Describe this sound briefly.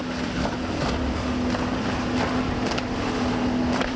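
Single Suzuki 250 hp outboard pushing a center-console boat at speed.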